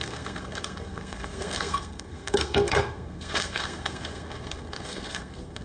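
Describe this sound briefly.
Rustling and crinkling of a fabric bag being opened and rummaged through, with several sharp knocks as things are taken out and set on the desk.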